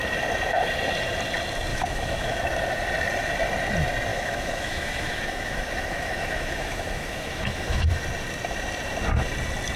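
Muffled underwater ambience recorded through a camera's waterproof housing: a faint steady hiss with a few short, low thumps, the loudest about eight seconds in.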